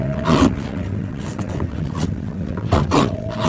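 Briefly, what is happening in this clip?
Yarn being drawn by hand through a carpet's side edge as the edge is overcast with a needle.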